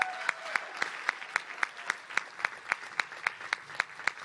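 Audience applauding, with one loud clapper close by keeping a steady beat of about four claps a second. A held cheer ends just after the start.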